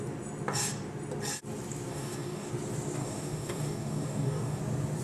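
Diced red bell pepper sizzling in hot oil in a stainless steel sauté pan as it is stirred, a steady frying hiss. In the first couple of seconds there are two short scrapes as the last pieces are pushed off the cutting board with a knife.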